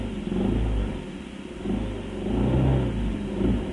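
Racal MC 125 dirt bike engine running, its revs rising and falling in a few swells as the bike is ridden.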